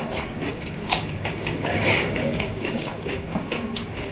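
Close-up mouth sounds of a person chewing a handful of rice and curry eaten by hand: a string of short, wet clicks with a sharper one about a second in.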